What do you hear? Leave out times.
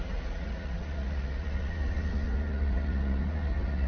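Steady machinery hum and low rumble of a workshop, with thin steady whines above it.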